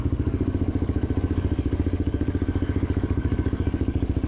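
125cc motorcycle engine idling steadily, with an even, rapid pulse and no revving.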